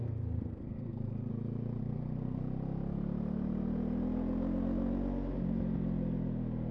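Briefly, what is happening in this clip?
Benelli TRK 702 X's parallel-twin engine heard on board while riding.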